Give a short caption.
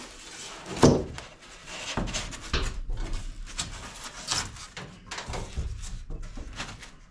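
Grooved expanded-polystyrene foam insulation board being bent and pressed by hand into a curved metal ceiling: irregular crackling, creaking and rubbing of the foam.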